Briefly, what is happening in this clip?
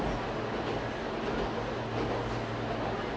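Ichibata Electric Railway 5000 series electric train running at speed, heard inside the carriage: a steady rumble of wheels on rails under a low hum, with a few faint clicks.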